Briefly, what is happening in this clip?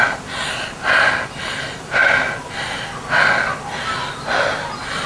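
A woman sobbing.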